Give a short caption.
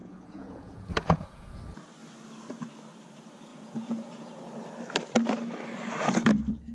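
Skateboard wheels rolling on concrete, broken again and again by sharp clacks of the board popping and landing.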